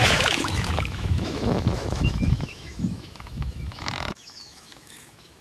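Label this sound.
birds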